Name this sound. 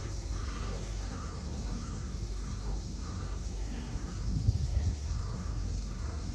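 crow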